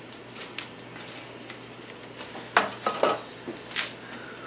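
Sharp metallic clinks and knocks of tools against concrete, the loudest about three seconds in and a few more over the next second, while a concrete bar countertop is set onto the counters.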